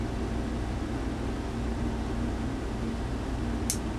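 Steady electrical hum with an even fan-like hiss, and one sharp click about three and a half seconds in.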